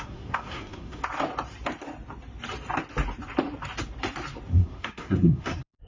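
Irregular clicking and clattering, many sharp taps over about six seconds, which cut off suddenly and leave a faint steady hum.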